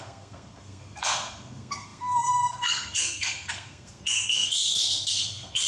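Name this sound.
monkey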